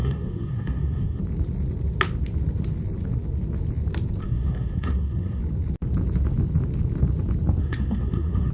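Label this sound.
ambience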